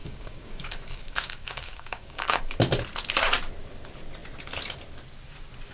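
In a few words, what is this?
card pack wrapper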